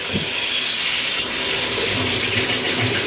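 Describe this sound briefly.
Water running hard from a tap.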